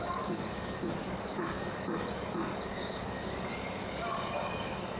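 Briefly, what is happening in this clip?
Steady high-pitched insect chorus.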